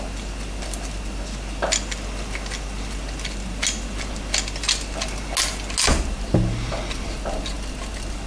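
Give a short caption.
Small screwdriver driving a metal screw into a metal model arm joint.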